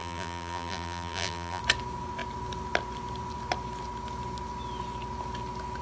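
Dog chewing a raw venison rib, its teeth cracking and crunching on the bone in scattered sharp clicks, the loudest about two seconds in.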